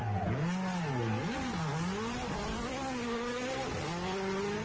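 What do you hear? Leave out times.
Hyundai i20 N Rally1 rally car's turbocharged engine revving up and down several times.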